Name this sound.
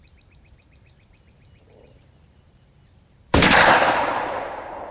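rifle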